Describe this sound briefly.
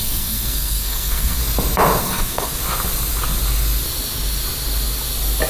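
Steady hiss from cooking on the stove.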